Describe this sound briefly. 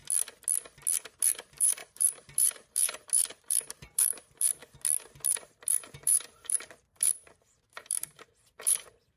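Ratchet wrench on a long extension clicking as a bolt is run in.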